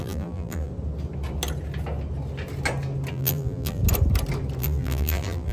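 Ratchet cargo-strap buckle being worked by hand: many quick, irregular metallic clicks and clacks. The buckle is stiff from the truck sitting unused and will not go into its release position.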